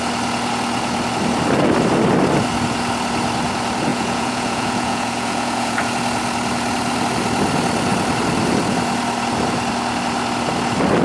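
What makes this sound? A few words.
diesel engine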